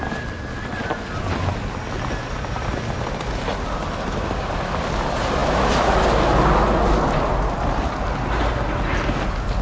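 Minivan driving past close by on a snow-covered street, its tyres on the snow rising to a peak about six to seven seconds in and then fading. Wind rumbles on the microphone throughout.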